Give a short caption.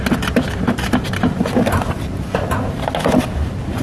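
Scattered light metallic clicks, taps and scrapes of hand work as a clutch master cylinder is fitted to a car's firewall and its mounting nuts are put on, with quick clusters of clicks now and then.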